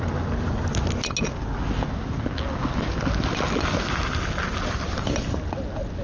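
Handling noise from a spinning rod and reel: a few sharp clicks and knocks, the loudest about a second in and again near the end, over a steady low background rumble.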